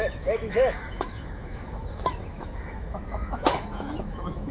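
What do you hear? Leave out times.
Badminton rally.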